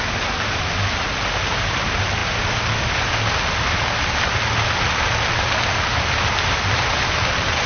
Treffpunkt Chill und Essen und Musik und typisch Welschland, französisch ist einfach sinnlich
Lausanne, Switzerland